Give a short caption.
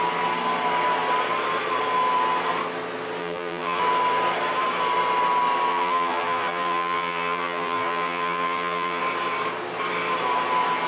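Electric angle-grinder-style sander-polisher with a foam backing pad, running at speed and sanding the surface of a surfboard: a steady high whine over the hiss of the disc on the board.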